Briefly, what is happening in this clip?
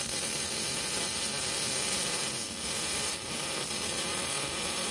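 Electric welding arc from a Hzxvogen welder, sizzling steadily in one continuous bead.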